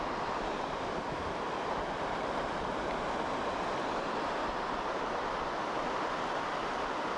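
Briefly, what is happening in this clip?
Steady rush of wind and surf on an open beach, without a break.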